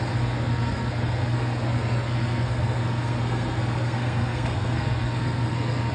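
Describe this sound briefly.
A small motor running steadily: a low hum under an even hiss.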